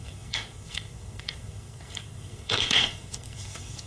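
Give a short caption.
Hands handling cardstock and paper on a cutting mat: a run of small, irregular rustles, scrapes and clicks.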